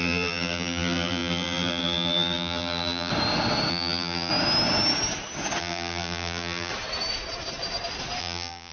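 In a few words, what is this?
jet turbine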